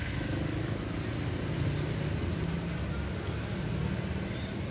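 Motor vehicle engine running, a steady low rumble.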